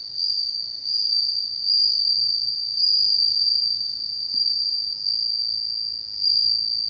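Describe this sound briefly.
Japanese bell cricket (suzumushi) singing: one long, steady, high-pitched trill that swells and eases in loudness.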